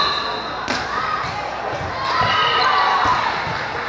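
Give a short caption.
Indoor volleyball in a large, echoing gym hall.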